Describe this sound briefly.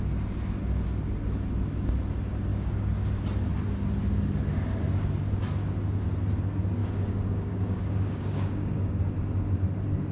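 Steady low mechanical hum, like a motor or engine running.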